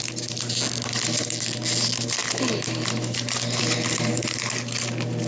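Foil wrapper of an Upper Deck SP Authentic hockey card pack crinkling in the hands and being torn open, a dense run of sharp crackles and rips.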